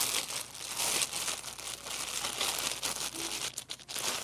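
Clear plastic packing bag crinkling and rustling as it is pulled off a trombone's brass bell section by hand, tapering off near the end.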